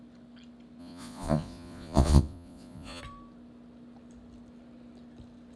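Handling noise of a phone being laid down on a table: a knock, then a louder double thump a moment later, followed by a few light clicks and rustles. A steady low hum runs underneath.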